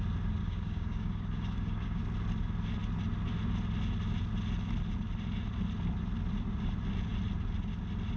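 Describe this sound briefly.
Motorcycle engine running steadily at cruising speed, with heavy wind rush and road noise on the microphone.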